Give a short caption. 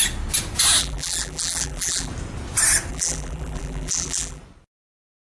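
European hamster (Cricetus cricetus) calling with short, sharp, high-pitched squeaks, given in quick clusters of several.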